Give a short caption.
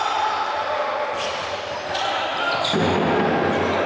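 Basketball dribbled on a hardwood court during live play in a large sports hall, with voices from players and the crowd throughout.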